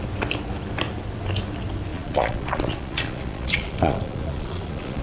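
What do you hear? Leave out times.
Close-miked mouth sounds of someone eating soft dhokla: wet chewing and small lip and tongue clicks.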